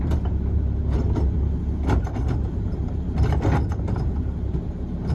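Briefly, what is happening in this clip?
Mack LE garbage truck's diesel engine idling steadily, with a couple of single knocks.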